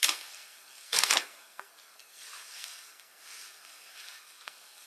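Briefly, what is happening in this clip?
Bacon frying in a non-stick pan, with a faint steady sizzle and a few sharp crackles.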